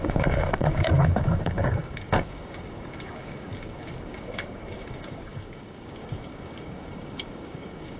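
Underwater clicks and knocks from a just-fired speargun's spear and shaft, lasting about two and a half seconds, then only faint scattered ticking in the water.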